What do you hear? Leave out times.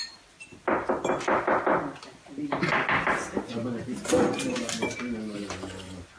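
Spoons clinking against porcelain cupping cups: a scatter of short clinks, a few with a brief high ring, mixed with people talking around the table.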